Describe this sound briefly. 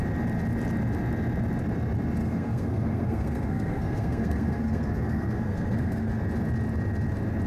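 Airbus A330 jet engines and wheels on the runway heard from inside the passenger cabin during the takeoff roll: a loud, steady rumble with a faint steady high whine above it.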